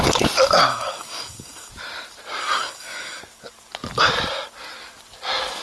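Rockrider 8.0 mountain bike crashing on a dirt trail: a loud clatter of impacts right at the start cuts off the rolling trail noise. The fallen rider then breathes hard in a string of gasping breaths.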